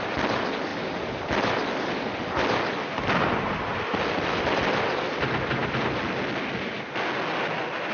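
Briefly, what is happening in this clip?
Heavy naval guns firing in a bombardment.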